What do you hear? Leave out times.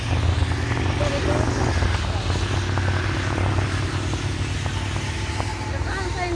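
Motorcycles riding past on a road, a steady low engine drone.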